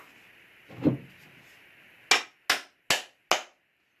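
Hammer tapping a walnut wedge into the slot cut in the top of a new walnut hammer handle: a single duller knock about a second in, then four sharp, evenly spaced taps in quick succession.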